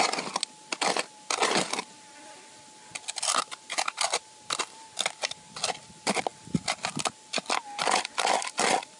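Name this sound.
pick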